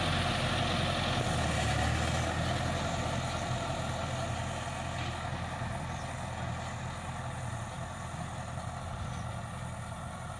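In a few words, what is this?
tractor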